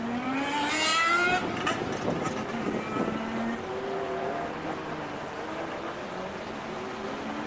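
An engine revving and accelerating, its pitch climbing several times in succession.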